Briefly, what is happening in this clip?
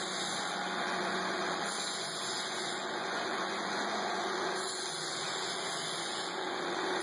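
Steady workshop background noise: an even hiss with a faint low hum and no distinct events.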